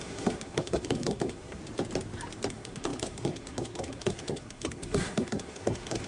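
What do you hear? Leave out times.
Sailboat sheet winch being cranked with its handle, the pawls ratcheting in rapid, uneven clicks as the line is trimmed in, over a steady rush of wind and water.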